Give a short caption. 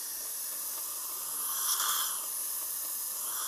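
Dental surgical suction hissing steadily in the mouth, with irregular slurping gurgles as it draws up saliva and blood while an impacted lower wisdom tooth section is elevated out.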